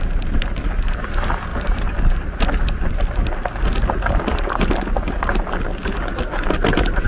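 E-bike tyres crunching and crackling over a rutted sandy dirt track, with wind rumbling on the microphone and scattered clicks and rattles from the bumps.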